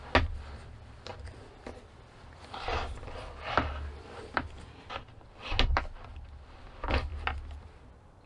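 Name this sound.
hose fitting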